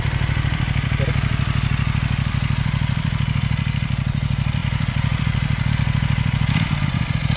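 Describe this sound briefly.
Aprilia RS 457 parallel-twin engine firing up, settling to a steady idle.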